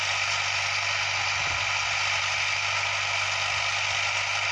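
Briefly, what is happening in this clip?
A Fiat 480 tractor's diesel engine running steadily under load while pulling a tillage implement through ploughed soil.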